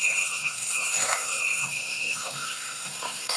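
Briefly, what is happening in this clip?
Power tools working wood: a motor runs at a steady pitch while wood is ground and sanded.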